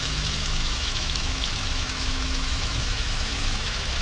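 Chopped vegetables sautéing in oil in a wok: a steady sizzle.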